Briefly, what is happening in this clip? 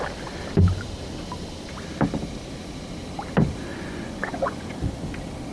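Kayak paddling on calm water: paddle strokes with water dripping and splashing, and the paddle knocking against the kayak's hull. There are three sharp knocks.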